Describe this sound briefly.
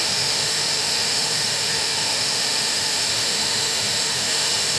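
Hose-type pet blow dryer running steadily: a loud motor whine and air rushing out of the nozzle as it blows through a Saint Bernard's thick coat.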